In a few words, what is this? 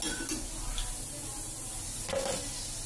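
plate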